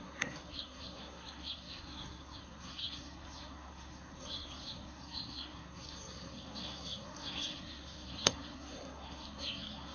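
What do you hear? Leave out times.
Songbirds chirping continuously, a dense stream of short, high calls over a steady low hum.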